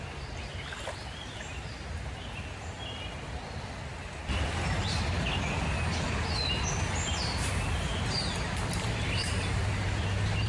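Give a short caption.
Outdoor river ambience: shallow water running over stones, with birds chirping and now and then the splash of someone wading.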